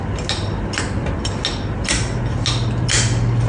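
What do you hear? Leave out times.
Manual tufting gun clicking sharply with each squeeze of its handle as it punches yarn through the backing cloth.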